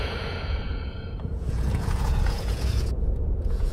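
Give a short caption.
Train-interior ambience: a steady low rumble.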